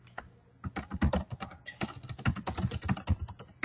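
Typing on a computer keyboard: a couple of single key clicks, then a quick run of keystrokes for about three seconds that stops right at the end.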